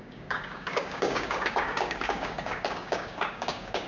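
Scattered hand claps from a small group, uneven, several a second, starting about half a second in.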